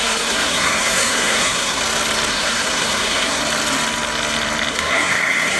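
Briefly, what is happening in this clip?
Quad bike engine running, heard up close, its pitch stepping and gliding up and down with the throttle.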